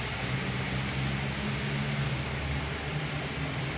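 Steady hiss of heavy rain falling, with a low hum of vehicle engines on the wet street underneath.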